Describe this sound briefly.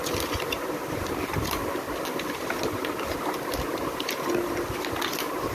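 Picture books being handled in a cardboard box: a lift-the-flap page flipped and the book shut and moved.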